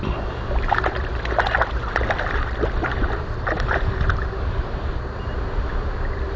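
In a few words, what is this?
fish splashing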